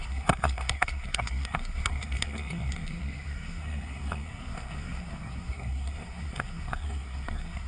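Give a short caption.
Touring motorcycle engine running steadily at low speed, a deep constant rumble, with wind buffeting the microphone.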